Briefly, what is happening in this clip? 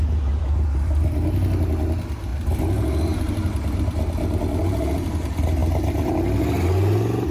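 A hot-rod coupe's exposed engine running with a loud, deep rumble as the car creeps forward.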